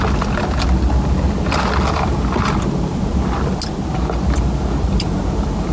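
Low steady hum inside a car, with a few small clicks and mouth sounds as an iced drink is sipped from a lidded plastic cup and tasted.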